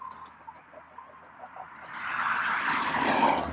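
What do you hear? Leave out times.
Hens clucking now and then while someone works close by on the coop's wire fence.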